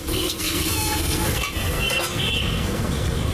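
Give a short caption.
Flat steel spatula scraping and clattering against a black iron kadhai as sabudana khichdi is stir-fried, in quick repeated strokes over a steady sizzle of the pearls in hot oil.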